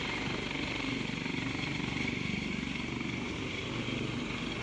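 Helicopter taking off and hovering low, its main rotor and turbine engines running at full power with a steady, loud, rapid rotor chop.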